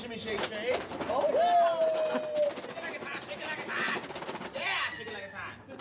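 Foil lids of aluminium catering trays crinkling and rattling in quick crackles as they are lifted and handled.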